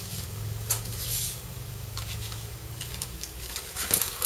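Hands handling paper craft supplies and plastic-packaged embellishments on a cutting mat: light rustling with a few soft taps and clicks, two of them close together near the end.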